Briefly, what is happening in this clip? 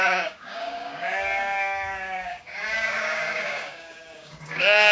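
Bleating of goats or sheep: a string of long, wavering bleats, one after another with short breaks between them.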